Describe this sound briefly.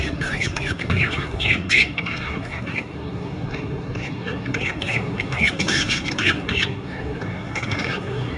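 A group of caged budgerigars chattering and warbling: a dense, continuous stream of quick, high chirps and squawks, with a few sharp clicks.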